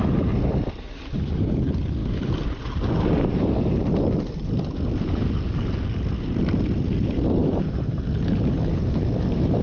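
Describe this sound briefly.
Wind rumbling over a GoPro's microphone during a fast mountain-bike descent, with tyre noise on a dry dirt trail and knocks from the Yeti SB5 full-suspension bike.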